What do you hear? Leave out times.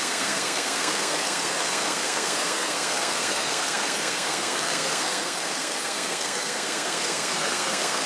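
Stream water rushing steadily over a shallow rocky bed, an even hiss without breaks.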